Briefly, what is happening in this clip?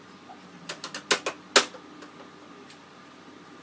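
Sharp clicks and knocks of hands working on the plastic casing of a wall-mounted split air conditioner's indoor unit as its cleaned parts are fitted back.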